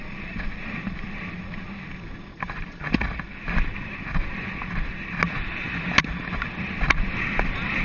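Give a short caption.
Movement and wind noise of a polo pony being ridden across grass, picked up by a rider-mounted GoPro: a steady, muffled rumble of hoofbeats and rushing air.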